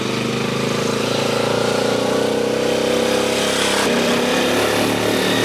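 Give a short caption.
1955 NSU Max Special 250's single-cylinder four-stroke engine running as the motorcycle is ridden past.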